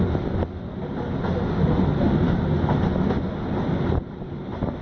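Passenger train running along the track, heard from on board: a steady rumble and rattle of the carriage. It drops suddenly in level about half a second in and again about four seconds in.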